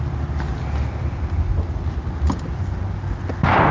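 A low steady rumble, then a single sudden loud thump near the end that fades out over about half a second.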